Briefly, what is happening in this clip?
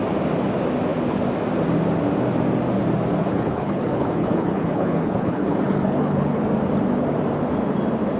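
Steady driving noise heard inside a Jeep's cabin: a low engine drone under a rush of tyre and wind noise.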